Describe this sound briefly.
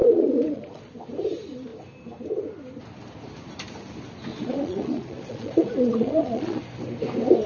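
Domestic pigeons cooing in overlapping bouts.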